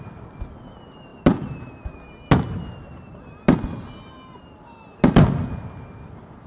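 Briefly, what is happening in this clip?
Starmine fireworks display: aerial shells bursting in quick succession, about twenty sharp bangs each trailing off in echo.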